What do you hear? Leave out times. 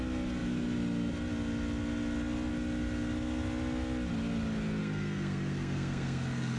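Aprilia RSV4 RF's V4 engine, heard from on the bike at track speed, with wind rushing over the fairing.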